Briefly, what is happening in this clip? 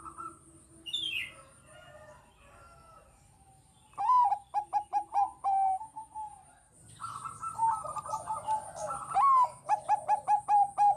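Bangkok-type zebra dove (perkutut) cooing.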